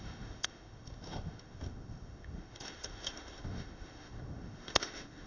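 Handheld-camera walking noise: footsteps on a concrete path with small clicks and light jingling under a low handling rumble, and one sharp click about four and a half seconds in.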